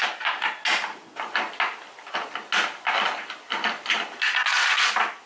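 Metal hand tool working the 10 mm bolts on a Nissan 350Z door: a run of irregular short metallic clicks and scrapes, with a longer scraping stretch about four and a half seconds in.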